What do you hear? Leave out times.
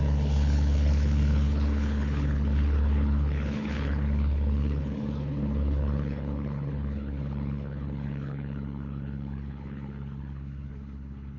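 Van's RV-8 light aircraft's piston engine and propeller on a takeoff run: a steady distant drone.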